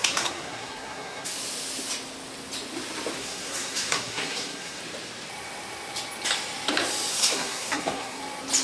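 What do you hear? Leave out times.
Snack factory production machinery running.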